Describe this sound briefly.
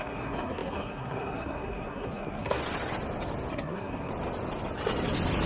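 Steady outdoor wind and sea-surf noise with wind buffeting the microphone.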